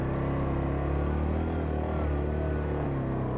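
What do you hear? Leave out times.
Yamaha Grizzly 700 ATV's single-cylinder engine pulling up a steep, rough trail under load.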